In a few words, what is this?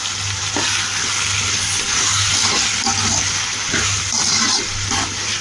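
frying food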